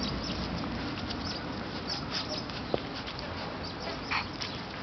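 Husky puppies making faint, scattered little squeaks and scuffling patter.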